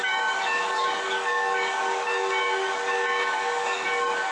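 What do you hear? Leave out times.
Village church bells pealing: several bells struck over and over, their notes overlapping above a steady, pulsing hum.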